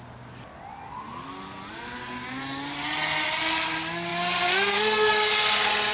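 Battery-electric motors and propellers of an RC foam F-35 STOVL model spinning up: whines that rise in pitch over several seconds, then hold steady at high throttle, with a growing rush of air that the pilot hears as wind not going towards propulsion, perhaps from the front motor tucked inside the body.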